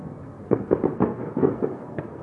Montreuil, France - Sound of Fireworks on Bastille Day
Commemoration of the Bastille Day in Paris, 2016.
Sound of fireworks heard in Montreuil.
Zoom H4n
13 July, 23:59